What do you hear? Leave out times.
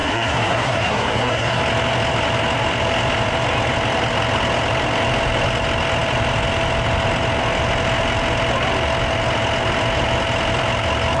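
An engine idling steadily, with a constant whine held over the low running noise.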